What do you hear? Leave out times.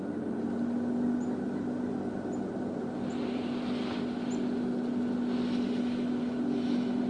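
A steady low mechanical hum holding one constant pitch.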